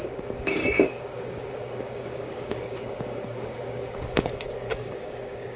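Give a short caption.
A seafood boil simmering in a large stainless steel pot, with a spoon and ladle now and then knocking and scraping against the pot.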